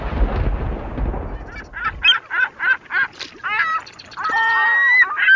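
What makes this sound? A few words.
animal calls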